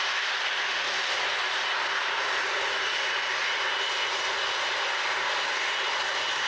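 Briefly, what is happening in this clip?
Jet engines of a large airliner running steadily, a continuous rushing noise with a faint high whine.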